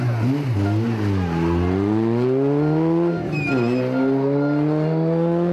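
Peugeot 106 race car engine under hard acceleration: the revs waver for the first second and a half, climb steadily, drop with a quick upshift about three and a half seconds in, then climb again.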